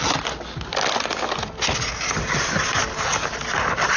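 Tissue-paper wrapping crinkling and rustling as it is pulled back by hand, with many small crackles and one louder crackle near the end.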